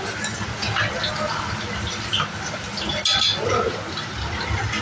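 Battered food pieces deep-frying in hot oil in a wok: a steady sizzle with scattered crackles. About three seconds in there is a sharp clack.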